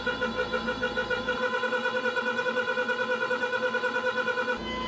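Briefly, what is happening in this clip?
Pocket NC v2-50 desktop CNC mill cutting 6061 aluminium, giving a steady whine that pulses rapidly.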